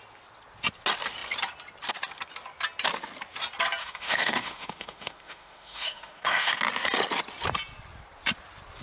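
Hand digging of a pole hole in hard, dry soil: sharp knocks of a long metal digging bar striking the ground, and a spade scraping and scooping out loose earth.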